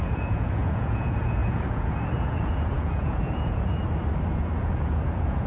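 Steady low rumble of outdoor city background noise, the hum of distant traffic, with a few faint brief high tones.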